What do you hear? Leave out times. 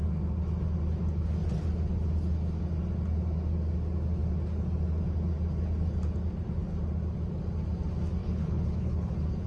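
Interior of a Scania N230UD double-decker bus on the move, heard from the upper deck: its five-cylinder diesel engine drones steadily at a low pitch, over road and tyre noise, with occasional light rattles from the bodywork.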